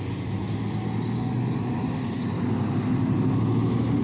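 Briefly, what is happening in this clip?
Fire engine's diesel engine running loud as the truck drives past.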